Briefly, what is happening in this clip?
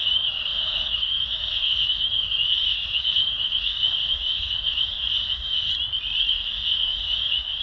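Dense chorus of spring peepers: many high, short, rising peeps overlapping into one continuous, loud chorus.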